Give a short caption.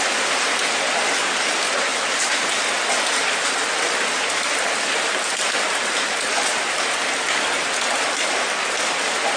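Steady rainstorm: a dense, even hiss of raindrops with scattered sharper drop ticks, a few louder ones in the later part.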